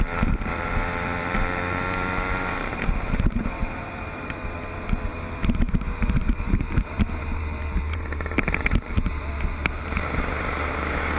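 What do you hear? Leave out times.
Small 60/80cc motorized-bike engine running under way.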